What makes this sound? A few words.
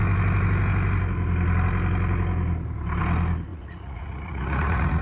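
backhoe engine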